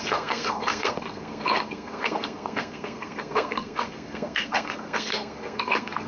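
Close-miked chewing of a mouthful of rice and kimchi stew: irregular small clicks and smacks of the mouth, several a second.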